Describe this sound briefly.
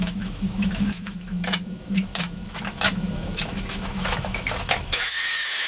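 Wooden boards knocking and clattering as they are handled.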